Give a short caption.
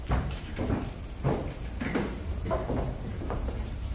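Footsteps and stage gear being handled.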